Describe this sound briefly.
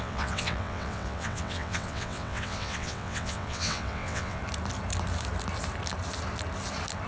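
Pekingese dog gnawing a hard chew stick: irregular small clicks and crunches of its teeth on the treat.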